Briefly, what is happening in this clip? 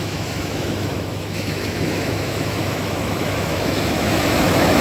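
Small ocean waves breaking and washing up a sandy beach, with wind on the microphone.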